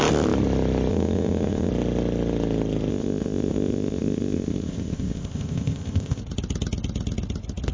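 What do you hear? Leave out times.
Indian Chieftain's V-twin engine running through Bassani Xhaust true dual exhausts, revved sharply several times, the pitch falling back slowly after each rev.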